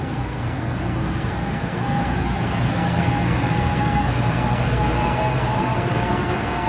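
NJ Transit Arrow III electric multiple-unit train running past the station platform: a steady rail rumble with a thin motor whine that climbs slightly in pitch and grows a little louder midway.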